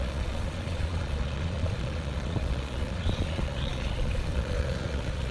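Steady low rumble of outdoor background noise with a faint hiss, with no clear event in it.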